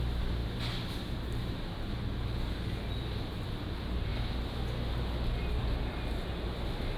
清水第一零售市場, Qingshui Dist., Taichung City - Walking in the indoor market
Walking in the indoor market